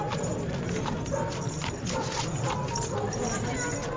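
Crowd of people talking together, with scattered sharp clicks and clinks through the murmur.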